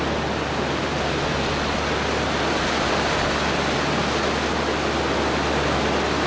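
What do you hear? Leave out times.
Ocean surf breaking on a rocky shore and washing through a narrow surge channel: a steady, unbroken rush of water.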